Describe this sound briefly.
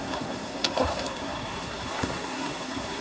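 Mahindra SX90 backhoe loader's diesel engine running under load, its pitch wavering as the hydraulics swing and dig with the backhoe arm, with a few sharp knocks of the bucket and gravel.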